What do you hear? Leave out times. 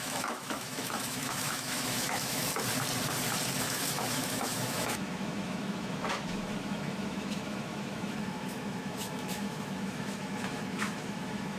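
Gopchang (intestines) and vegetables in sauce sizzling in a frying pan as they are stir-fried, with a series of sharp clicks from the utensil against the pan.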